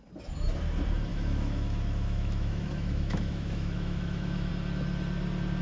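Toyota Prius hybrid's petrol engine starting right after the car is switched on. It builds up within about a second and then idles steadily with a low hum.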